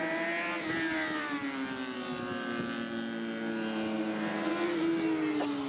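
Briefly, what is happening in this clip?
Sport motorcycles racing on a circuit, several high-revving engines overlapping, their pitch climbing and dropping again and again as the bikes accelerate and shift gears.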